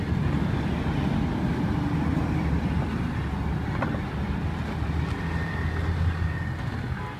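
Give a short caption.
Steady low rumble of outdoor street background noise, with a few faint clicks.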